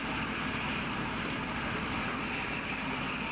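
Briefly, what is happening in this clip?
Electric walk-behind concrete floor grinder running steadily, its grinding head working over a concrete floor.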